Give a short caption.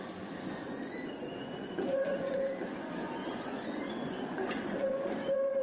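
Tatra T6A5 trams running through tight curves, growing louder as they come close. The steel wheels squeal on the curve.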